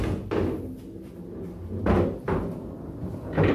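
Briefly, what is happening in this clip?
A shot on a Valley bar-box pool table.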